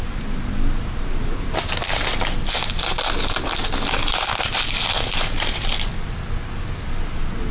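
Small clear plastic zip-top bead bag crinkling as fingers handle it, a crackly run of about four seconds starting about two seconds in.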